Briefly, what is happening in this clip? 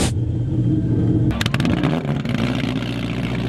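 Jet ski engine running.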